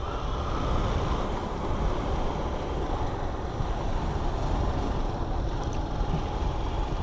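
Loud, steady wind rush on the microphone of a moving motorcycle, with engine and road noise underneath.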